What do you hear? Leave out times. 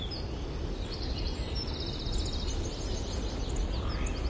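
Forest ambience.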